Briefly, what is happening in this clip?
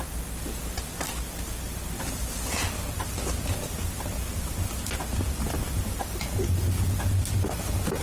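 Kittens' claws scratching and scrabbling on a corrugated cardboard scratching board, heard as scattered sharp clicks and light scrapes.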